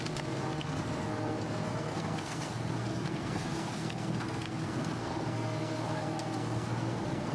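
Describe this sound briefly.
Rotopress rotary-drum garbage truck running its compaction drum: a steady mechanical drone with dense crackling and crunching as bagged rubbish and plastic bottles are drawn in and crushed.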